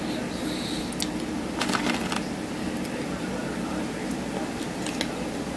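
Soft eating and food-handling sounds close to the microphone as a french fry is picked up and eaten: scattered small clicks, with a short burst of crinkling clicks about two seconds in, over a steady low hum.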